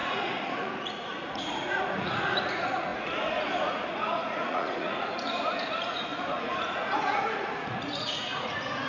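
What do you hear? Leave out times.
Live basketball game sound in a large gym: a basketball bouncing on the hardwood court under the steady hubbub of crowd voices.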